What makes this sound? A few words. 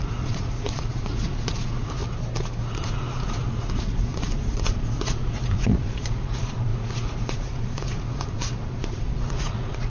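card pack wrapper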